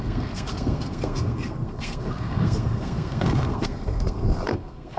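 Wind buffeting the microphone on an open boat at sea, with a scatter of short sharp clicks and knocks, the loudest coming between about three and a half and five seconds in.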